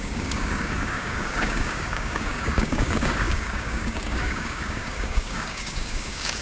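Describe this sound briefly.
Mountain bike rolling down a dirt trail: wind noise on the microphone over a low rumble of tyres on rough ground, with scattered small clicks and rattles. The loudness rises and falls as the ride goes on.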